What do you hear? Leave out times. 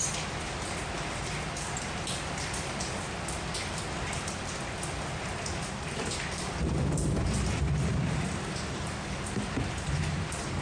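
Steady rain hiss with scattered small clicks.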